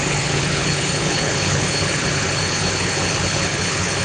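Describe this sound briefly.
Cargo ship underway at sea: a steady low engine drone under a constant wash of wind and water noise.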